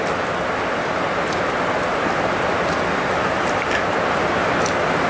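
Heavy rain falling steadily, a loud even hiss that grows slightly louder toward the end.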